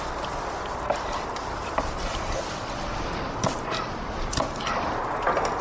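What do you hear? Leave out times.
Kitchen knife chopping bison liver on a wooden cutting board: about five sharp knocks of the blade on the board, irregularly spaced.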